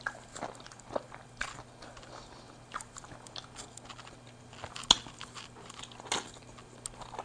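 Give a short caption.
Close-miked eating: crunching bites into a fried egg roll and chewing, heard as many short crackles and clicks.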